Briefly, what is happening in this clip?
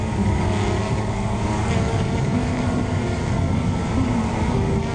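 RC Logger EYE One Xtreme quadcopter's motors and propellers whining steadily, as heard by the GoPro mounted on it, several pitches wavering up and down as the throttle shifts.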